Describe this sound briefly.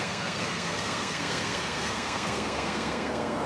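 Train rolling past: steady noise of wheels on rail.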